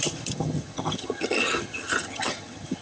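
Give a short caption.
A wooden clock face handled on a workbench.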